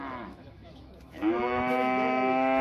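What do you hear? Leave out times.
Nelore zebu cattle mooing: three long moos.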